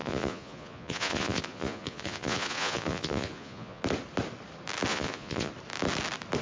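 Aerial fireworks bursting overhead in a rapid series of sharp bangs, some coming in quick pairs. Two longer stretches of dense crackling fall about one and about five seconds in.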